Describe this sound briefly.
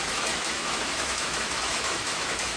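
Heavy rain pouring steadily, with a dense patter of sharp drop hits close by.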